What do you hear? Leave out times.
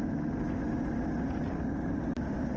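Yamaha MT-07's parallel-twin engine running steadily at cruising speed, mixed with wind and road noise.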